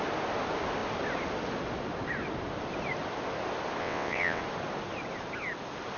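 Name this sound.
ocean waves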